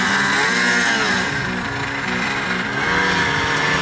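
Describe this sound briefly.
Snowmobile engine revving up and down as the sled is ridden through deep powder snow, its pitch rising and falling several times.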